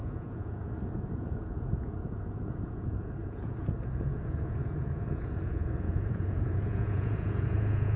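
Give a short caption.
Ford 7.3 Powerstroke turbo-diesel V8 pulling about 10,000 lb up a steep grade.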